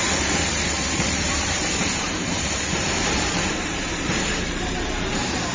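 Industrial single-needle lockstitch sewing machine running steadily as it stitches a fabric strip, over the continuous din of a garment factory floor full of machines.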